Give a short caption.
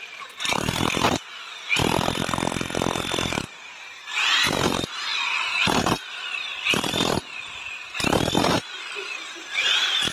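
iBell DH10-78 electric demolition hammer chiselling a channel into a plastered brick wall.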